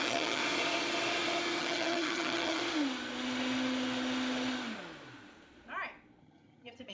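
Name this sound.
blender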